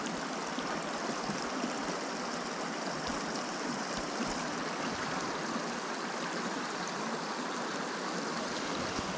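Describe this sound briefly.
Small rocky creek running steadily, a constant rush of water over stones.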